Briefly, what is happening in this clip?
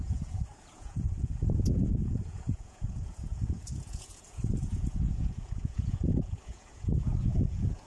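Wind gusting on the microphone in repeated low rumbles, over a faint trickle of irrigation water running along a dug earth channel.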